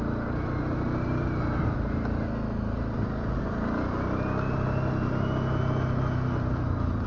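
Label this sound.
ATV engine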